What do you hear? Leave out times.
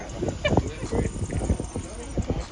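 A saddled horse stepping and shifting its hooves on packed dirt: a scatter of irregular knocks and thuds.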